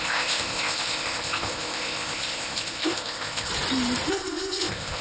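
Hail and rain falling: a steady hiss with scattered sharp ticks of hailstones striking.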